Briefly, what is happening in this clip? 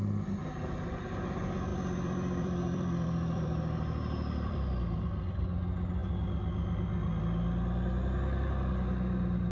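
Diesel pickup engine heard through a tall bed-mounted exhaust stack, pulling hard under way.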